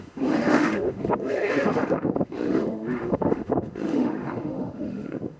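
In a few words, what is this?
lion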